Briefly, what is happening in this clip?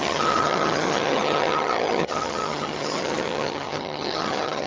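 Sherp amphibious ATVs running through icy lake water, their engines and churning tyres making a steady noisy din.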